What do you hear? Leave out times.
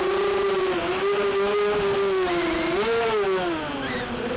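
Mini quadcopter's brushless motors and propellers whining.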